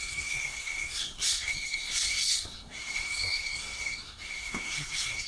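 Cockatiels calling: a series of about four drawn-out whistled calls, each about a second long and held at a steady pitch.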